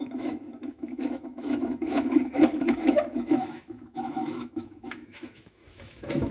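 Scraping and rubbing, a continuous grating of many small strokes, as the bulb is screwed back into the socket of a GE 201-SA streetlight and hands rub against its ribbed glass refractor.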